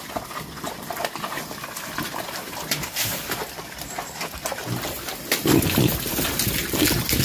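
Pigs grunting, irregular and louder from about five and a half seconds in, with faint scattered clicks and rustling earlier.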